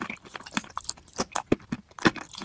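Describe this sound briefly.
Close-up chewing of clay chunks in a thick clay paste, with frequent sharp, irregular crunches.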